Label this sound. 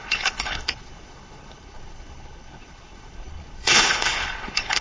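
air rifle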